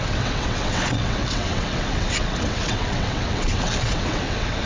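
Steady room hiss and low hum, with a few faint, scattered short clicks or taps.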